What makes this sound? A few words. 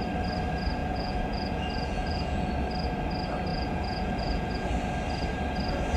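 cricket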